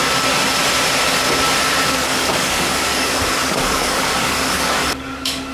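Large-format roll laminator running: a steady whirring hiss with a faint high whine, which cuts off abruptly about four and a half seconds in, followed by a single click.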